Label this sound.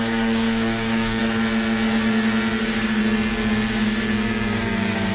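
paratrike engine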